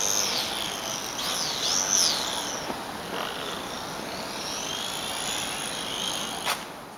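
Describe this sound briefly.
Distant radio-controlled model plane flying overhead, its motor a faint whine that rises and falls in pitch over outdoor background noise.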